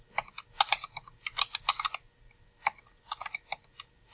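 Computer keyboard keys tapped in quick bursts of several strokes with short pauses between them, numbers being keyed into a calculator.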